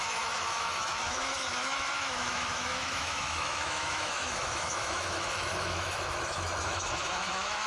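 Honda CBR1000F inline-four motorcycle engine in an off-road buggy running under load, its pitch rising and falling with the throttle, under a steady loud rush of noise.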